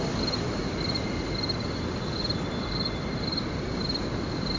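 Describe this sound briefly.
Forest ambience: crickets trilling steadily in a fast-pulsing high tone over a constant background hiss.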